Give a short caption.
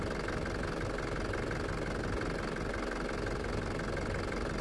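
Isuzu pickup's engine idling steadily under the hood, turning the cooling fan on its newly fitted fan clutch during a test run for overheating.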